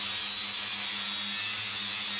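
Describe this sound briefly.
Electric angle grinder running steadily with a high whine, its abrasive disc grinding body filler and paint off the steel of a car's inner wheel arch and chassis rail, throwing sparks.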